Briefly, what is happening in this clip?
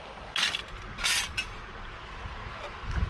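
Sharp metal clinks from setting up a stainless steel Bushbox stove and setting a brass Trangia spirit burner into it.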